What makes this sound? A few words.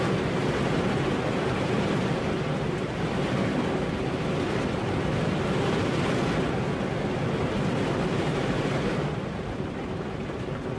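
rain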